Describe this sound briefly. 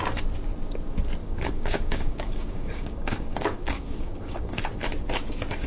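A deck of tarot cards being shuffled by hand.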